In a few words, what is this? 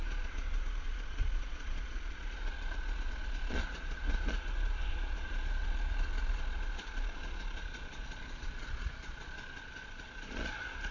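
dirt bike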